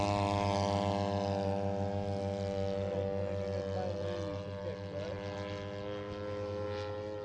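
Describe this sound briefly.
Engine of a large radio-control model warplane flying past.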